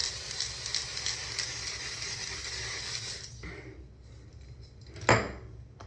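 Face spray misting continuously onto the face as a steady, crackly hiss that stops about three and a half seconds in. A short sharp sound follows about a second and a half later.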